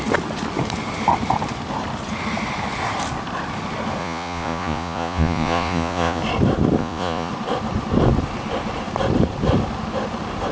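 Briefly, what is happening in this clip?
Two Labrador retrievers tugging and scuffling over a rubber ball on dry grass.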